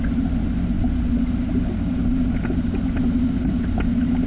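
Boat motor running with a steady low hum, heard from the bow of a bass boat, with scattered light ticks and knocks over it.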